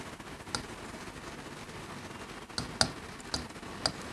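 A few short, sharp taps and clicks of a marker tip striking a blackboard while writing, about five of them, the loudest about three seconds in.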